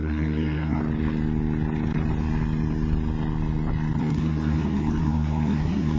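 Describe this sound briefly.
Eurocopter EC145 helicopter's rotor and turbine engines running steadily as it flies in to a close hover.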